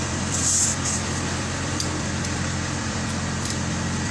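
Diesel engine of a utility digger-derrick truck running at a steady idle, a constant low hum.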